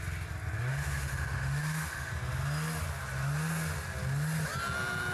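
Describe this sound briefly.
Ski-Doo Summit 670 snowmobile's two-stroke engine running as the sled approaches.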